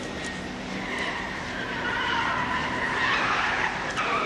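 Ford Escort XR3 driven hard through a cone slalom, its tyres squealing in a wavering whine that swells and bends in pitch over the running engine. The squeal builds from about a second in and rises sharply near the end.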